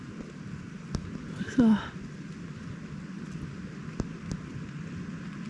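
Sparse raindrops ticking one at a time on a wet nylon tent fly over a steady faint hiss, heard from inside the tent. A brief vocal sound about one and a half seconds in.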